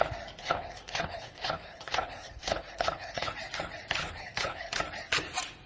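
Kitchen knife slicing spring onions on a chopping board: a steady run of knocks, about three or four a second.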